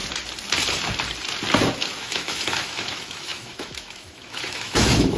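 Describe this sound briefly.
Fibreboard ceiling panels being prised and torn down with a bar.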